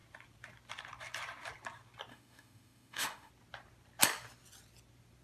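A wooden match being struck: soft rustling of the matchbox, then a short scrape about two and a half seconds in and a sharper, louder strike a second later that catches and lights.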